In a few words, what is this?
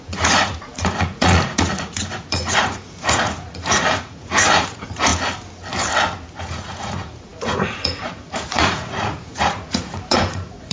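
spoon and bowl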